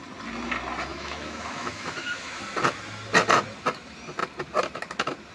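Small screwdriver turning the screws of an amplifier board's screw terminal blocks to clamp speaker wire, giving a cluster of sharp clicks and scrapes over the last three seconds. A low rumble comes before them.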